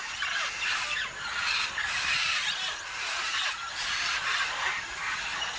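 A large mixed flock of macaws and parrots calling all at once: a steady din of many overlapping harsh squawks and screeches, with no gaps.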